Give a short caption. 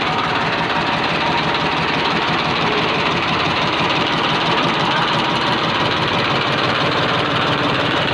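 Tractor diesel engine running steadily with a rapid, even chug, pulling a loaded trailer at walking pace.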